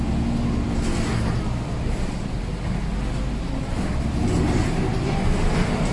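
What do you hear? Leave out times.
MAN Lion's City city bus's 228 kW diesel engine and four-speed Voith automatic gearbox, heard inside the cabin while the bus drives on, the engine note drifting up and down with load and gear.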